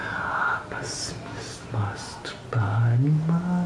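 A man whispering breathily, with sharp hissing consonants, then starting a low hummed note near the end that steps up in pitch.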